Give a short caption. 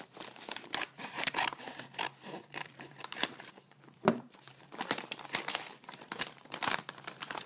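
A mail package being torn open, its wrapping crinkling and tearing in irregular bursts throughout.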